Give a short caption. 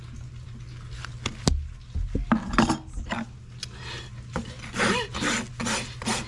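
Hoof rasp being drawn across a horse's hoof during a trim.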